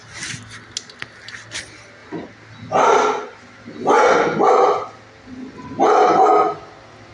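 A dog barking in three loud bursts starting about two and a half seconds in, the middle burst a quick double bark.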